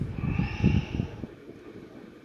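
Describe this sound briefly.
Uneven low rumbling and rubbing on a phone microphone as the phone is handled and moved.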